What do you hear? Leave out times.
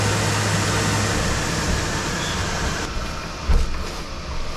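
Indoor exercise bike running as it is pedalled: a steady whirring hum with a low tone.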